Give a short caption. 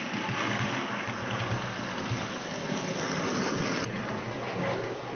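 Model trains running on a model railway layout, a steady rolling rattle of wheels on track.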